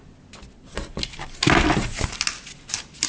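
A cardboard piece being cut and handled: a run of short, irregular scraping and rustling sounds starting about half a second in, the loudest near the middle.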